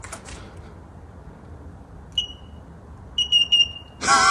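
Fingerprint reader on a door entry panel beeping: one short high beep, then about a second later a quick run of beeps ending in a longer tone, which here goes with the finger scan failing. A man's voice cries out loudly right at the end.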